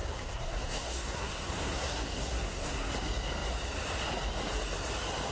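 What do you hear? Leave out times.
Amtrak passenger train, led by a GE Genesis diesel locomotive, passing close by on a curve.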